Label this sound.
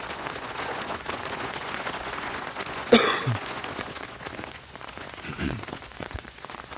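rain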